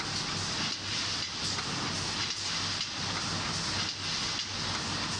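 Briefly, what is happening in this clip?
Sargiani 20-litre pail production line running: a steady machine drone over a low hum, with dense, irregular metallic clicking and clatter as the tinplate pail bodies are handled.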